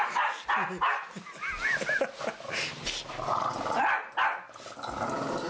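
Two small dogs, a Boston Terrier and a Yorkipoo, playing with a run of short barks and growls and a few high yips about two seconds in. The growling is play, not aggression.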